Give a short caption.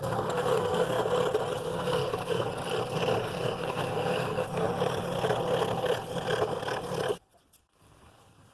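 Scroll saw running and cutting rings out of a pine board: a steady mechanical buzz with the blade rasping through the wood.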